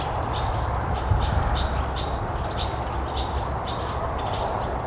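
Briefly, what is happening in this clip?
A ridden horse moving over soft arena dirt.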